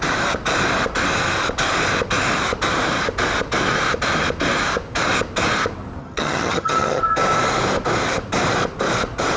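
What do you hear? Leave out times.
Gravity-feed spray gun hissing steadily as it sprays PU paint onto a steel wheel, laying down a red base coat, with short regular breaks in the hiss.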